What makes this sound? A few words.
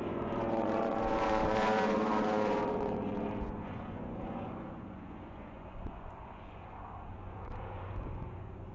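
airplane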